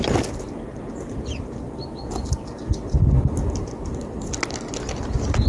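Small birds feeding at a grain-filled feeder tray close to the microphone: sharp pecking taps and scrabbling on the tray, low thuds of wingbeats and landings about two and a half seconds in, and a few short high chirps.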